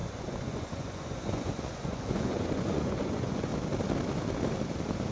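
Wind rushing over the microphone of a Triumph Tiger 800 XCx motorcycle on the move, with engine and tyre noise underneath. It grows louder about two seconds in.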